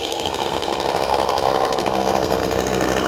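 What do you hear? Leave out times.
Small 49cc gasoline bicycle engine running.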